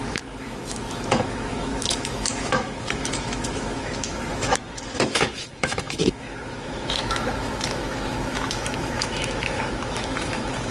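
Hands handling sliced cheese and its plastic wrapping on a plate: scattered small clicks and crinkles, with a few louder knocks around the middle, over a steady low hum.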